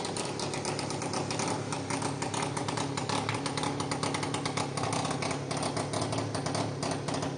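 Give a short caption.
Small engine on a prototype unmanned ground vehicle running steadily with a rattly edge as the vehicle drives.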